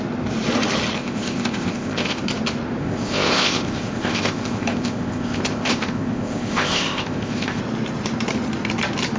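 Paper handling: small scraps of sticker paper rustling and crinkling as they are peeled and pulled apart, with light ticks as pieces drop onto a wooden tabletop, over a faint steady hum.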